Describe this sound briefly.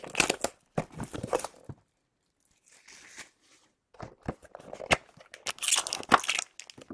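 Wrappers of 2015 Panini Playbook football card packs being torn open and crinkled by hand.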